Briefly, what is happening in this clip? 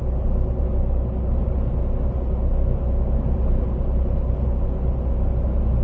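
Truck engine and road noise heard from inside the cab while driving: a steady low drone.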